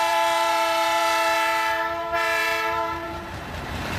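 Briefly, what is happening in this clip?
ALCo RSD16 diesel locomotive's multi-tone horn blowing two long blasts.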